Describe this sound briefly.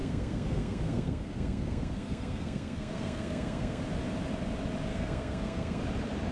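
Big ocean surf breaking continuously at high tide, an even, unbroken wash of noise, with wind buffeting the microphone in the low end.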